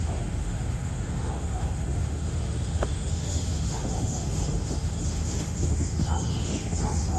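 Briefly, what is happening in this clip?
Outdoor evening ambience: birds give short calls now and then over a dense, fast-pulsing chirr of insects, with a low steady rumble underneath.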